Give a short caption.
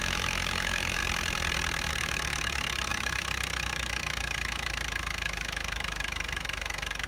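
Fiat 640 tractor's diesel engine running steadily under load, driving a grain thresher. The engine's low firing beat runs under the thresher's steady rushing noise.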